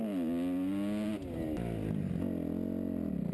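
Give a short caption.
Dirt bike engine running loud and close to the microphone, its revs rising and falling through the turns.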